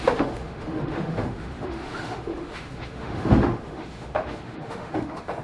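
Students packing up: rustling of bags and folders and scattered knocks of furniture being handled, with a louder thump about three and a half seconds in.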